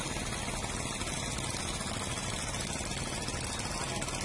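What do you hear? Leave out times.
Steady drone of a small fishing boat's motor running at an even pace, under a constant hiss of wind and water.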